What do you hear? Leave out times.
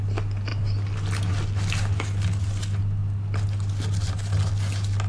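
Crinkling and rustling of fast-food paper packaging, in quick irregular crackles with a few crunches, over a steady low hum.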